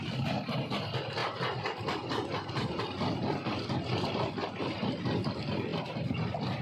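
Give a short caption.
Stone crusher running at a quarry.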